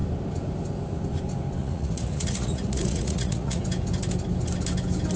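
City bus heard from inside while moving: a steady engine drone with road noise. From about one and a half seconds in, many quick clicks and rattles join it.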